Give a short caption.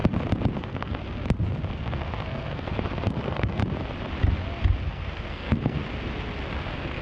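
Aerial fireworks shells bursting in a steady stream of booms and pops, with long stretches of dense crackling hiss between them.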